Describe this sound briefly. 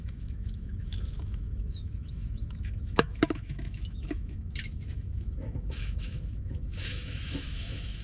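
Several sharp knocks and clatters from a large aluminium cooking pot being handled, over a steady low rumble.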